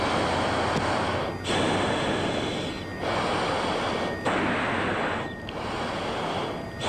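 F-16 pilot's heavy breathing picked up by the cockpit audio: about six loud, regular breaths, each a rush of air just over a second long with a short break between.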